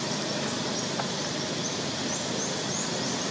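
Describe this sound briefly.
Outdoor forest ambience: a steady background hiss with short, high bird chirps repeating throughout.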